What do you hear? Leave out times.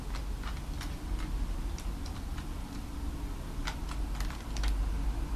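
Plastic Lego bricks clicking and snapping as small pieces are handled and pressed together: irregular light clicks, a dozen or more, scattered throughout.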